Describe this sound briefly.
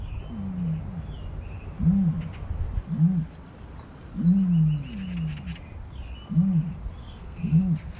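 Goats bleating.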